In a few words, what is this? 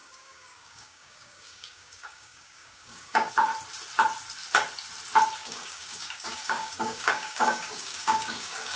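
frying food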